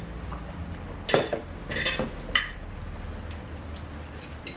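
Cutlery clinking against dishes during a meal: a handful of short, sharp clinks at uneven intervals.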